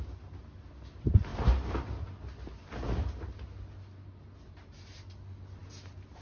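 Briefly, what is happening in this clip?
Knocks and bumps of furniture being handled, like cupboard doors and panels being opened, closed and set down, over a steady low hum.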